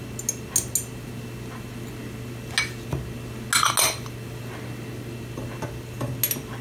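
Metal tweezers clinking against glassware (petri dish and test tube) as small pieces are picked up and dropped in: scattered light clicks, with a quick run of three louder clinks about halfway through, over a faint steady hum.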